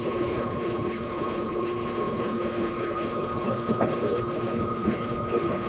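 Steady electrical hum made of a few unchanging tones, the strongest a pair of high tones close together, over faint background noise.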